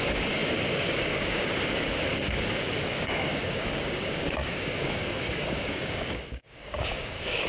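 Steady rushing of a nearby mountain brook, with a few short sharp knocks about two to four seconds in. The sound cuts out for a moment near the end.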